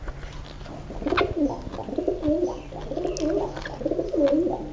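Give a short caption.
A dove cooing in a long series of short, low, repeated notes.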